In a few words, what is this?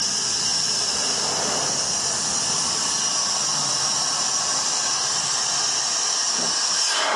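steam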